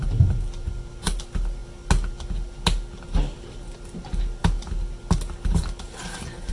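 Irregular small clicks and taps, about one or two a second, from fingers and a plastic pry tool working on the opened iPhone SE 2020, pulling the battery's adhesive pull tabs and prying at the battery. A faint steady hum runs underneath.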